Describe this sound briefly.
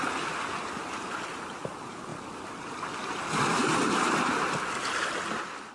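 Sea waves breaking on a beach.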